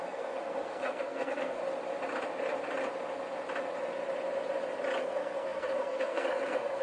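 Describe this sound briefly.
Steady mechanical hum with a faint, irregular rattle, from the running aquarium equipment.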